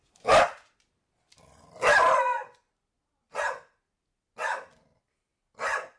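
Pit bull puppy barking at a soccer ball: five sharp barks about a second apart, the second one drawn out longer than the rest.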